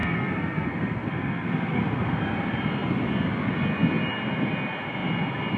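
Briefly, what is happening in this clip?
McDonnell Douglas MD-83 freighter's tail-mounted Pratt & Whitney JT8D-219 turbofans running at taxi power.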